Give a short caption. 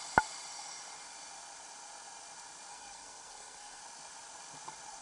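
Scuba diver breathing through a regulator underwater.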